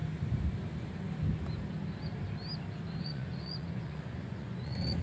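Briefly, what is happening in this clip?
Pigeon squab's begging calls.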